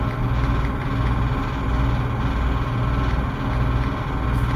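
Steady low hum of indoor background noise, with a faint hiss above it.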